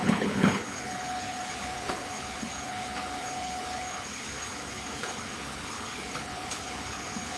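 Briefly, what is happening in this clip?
Yellow canister vacuum cleaner running steadily with a constant whine as its floor nozzle is pushed over tiles.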